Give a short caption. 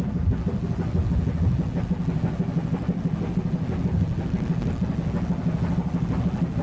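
A ship's engine running with a steady, low hum.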